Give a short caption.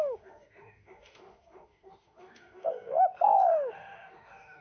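Male spotted dove cooing.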